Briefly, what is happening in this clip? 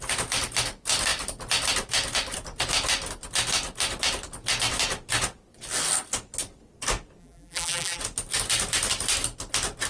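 1967 Smith Corona Corsair portable manual typewriter being typed on.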